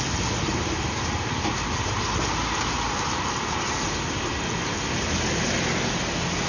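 Steady rumble and hiss of passing road traffic, swelling slightly near the end.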